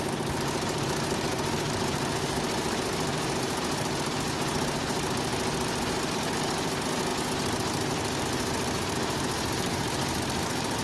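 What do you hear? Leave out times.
Multi-head industrial embroidery machine running steadily, its needle heads stitching at speed.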